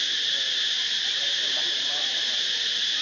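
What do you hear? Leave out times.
Steady, shrill drone of an insect chorus, an unbroken high buzzing that holds the same pitch and level throughout.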